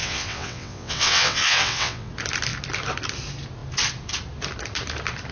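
Plastic vacuum-seal bag and aluminium foil crinkling and rustling as wet marinated beef ribs are pulled from the bag and laid in a foil-lined pan: irregular crackles and clicks, loudest about a second in.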